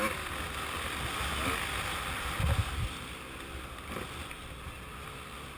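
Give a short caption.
Motocross bike engine at race pace, heard from the rider's helmet, its revs rising and falling in about four strong surges, with wind noise on the microphone.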